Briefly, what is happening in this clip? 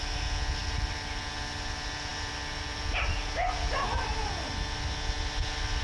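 A dog barking and yelping a few times.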